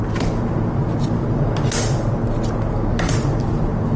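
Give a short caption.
Tarot cards being dealt onto a wooden table: a scattered series of light taps and slaps.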